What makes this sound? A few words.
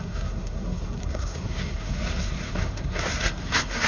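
food wrapper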